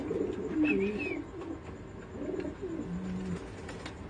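Domestic pigeons cooing: a run of low, wavering coos, with a brief higher-pitched note about a second in.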